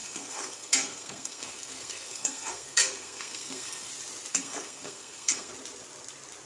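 Onions and ginger-garlic paste frying in mustard oil in a metal kadhai, sizzling, as a steel spoon stirs them and scrapes the pan with about half a dozen sharp strokes. The sizzle grows quieter near the end.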